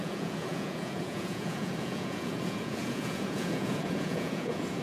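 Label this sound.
freight train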